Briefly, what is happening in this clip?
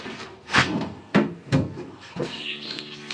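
Series 1 Land Rover bonnet being lowered and shut, a string of sharp metal thunks and clanks, as a test that it clears a new homemade carburettor air intake box.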